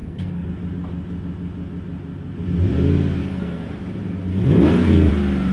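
Chevrolet Silverado pickup's engine idling through a large aftermarket exhaust tip, then revved twice: a slower rise about two and a half seconds in and a sharp blip up and back down about four and a half seconds in.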